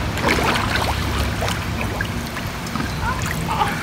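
Swimming-pool water lapping and trickling softly in small waves over a steady low rumble.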